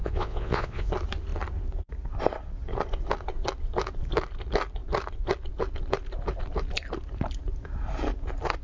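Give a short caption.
Close-miked chewing of spicy chicken feet: continuous wet crunching, biting and smacking.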